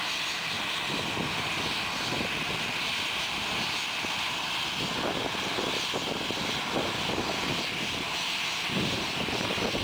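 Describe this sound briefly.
Twin turbofan engines of an Airbus A320-family airliner running at takeoff power as it rolls down the runway: a loud, steady jet engine noise with a strong high hiss.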